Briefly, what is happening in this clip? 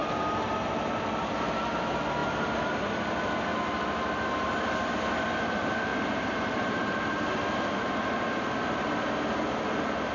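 Class 67 diesel locomotive with its two-stroke EMD V12 engine, running loud as it hauls coaches slowly past.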